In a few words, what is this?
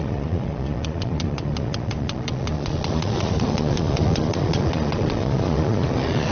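sand scratching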